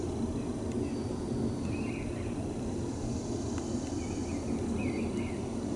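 Outdoor rural ambience: a steady low rumble with faint bird chirps now and then, and a sharp knock right at the end.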